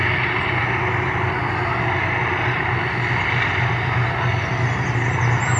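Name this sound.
locomotive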